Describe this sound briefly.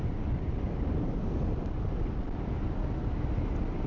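Steady wind rush on a GoPro's microphone while riding a Royal Enfield Himalayan motorcycle on the road, with engine and road noise underneath.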